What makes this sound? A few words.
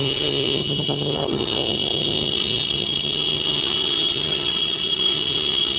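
vehicle horn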